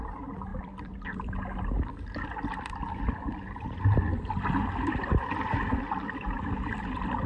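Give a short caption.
Muffled underwater sound picked up by a phone held below the surface of a swimming pool: steady gurgling water noise with many short knocks and clicks scattered through it as the swimmer moves and bubbles rise.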